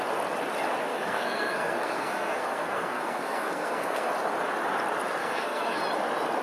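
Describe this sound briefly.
Steady rush of open water lapping.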